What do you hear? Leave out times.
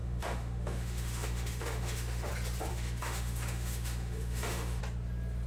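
Scattered clicks, knocks and rustles of objects being handled on a desk, over a steady low electrical hum.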